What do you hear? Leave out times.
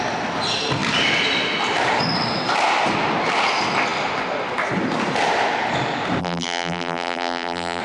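Squash ball being struck and rebounding off the court walls, with sneakers squeaking on the wooden court floor, in a reverberant hall with a steady background of voices.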